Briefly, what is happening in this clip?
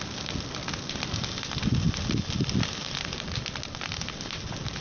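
Vegetation fire burning through dry grass and pine-needle litter, crackling with many sharp pops and snaps over a steady rushing hiss.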